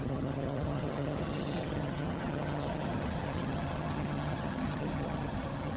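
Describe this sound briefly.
Wind rushing over a handlebar-mounted action camera's microphone on a moving bicycle, with tyre and road noise.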